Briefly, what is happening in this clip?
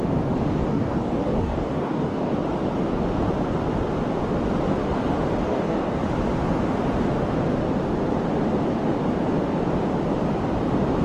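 Pacific Ocean surf breaking and washing up a sandy beach: a steady, even rushing noise with no single wave standing out.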